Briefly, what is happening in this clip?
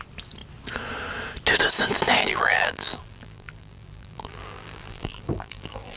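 Close-miked chewing and wet mouth sounds of a man eating meatloaf, with small clicks of a metal fork against the plate.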